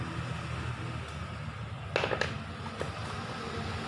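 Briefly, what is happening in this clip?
Sharp clicks and knocks from hand work on a bare Yamaha R25 engine.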